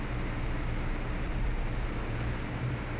Station hall, Sony PCM D50+ Soundman OKM II